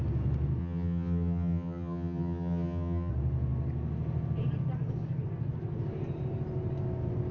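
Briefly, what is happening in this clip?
Inside a moving 2009 NABI 416.15 (40-SFW) diesel transit bus, heard from near the back.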